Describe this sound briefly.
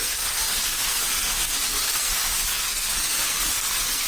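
Skinless chicken thigh pieces frying in a hot pan. A single knock as they go in.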